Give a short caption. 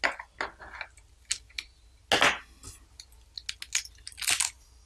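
A plastic pry tool levering under a smartphone battery.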